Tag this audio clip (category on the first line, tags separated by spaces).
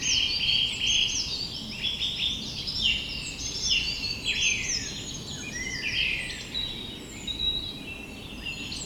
Soundscapes > Nature
Dendrophone natural-soundscape artistic-intervention field-recording weather-data phenological-recording raspberry-pi nature modified-soundscape soundscape alice-holt-forest data-to-sound sound-installation